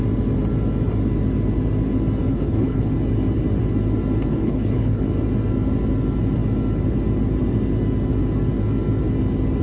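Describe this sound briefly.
Airbus A330-200 jet engines heard from inside the cabin during the climb: a loud, steady roar with a few fainter steady whining tones above it.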